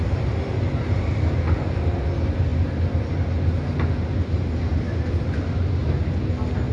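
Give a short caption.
Steady urban street ambience: road traffic running alongside with a constant low rumble, and faint voices of passers-by.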